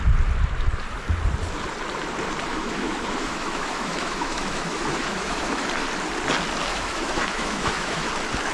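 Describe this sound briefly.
Rushing mountain stream, a steady hiss of water.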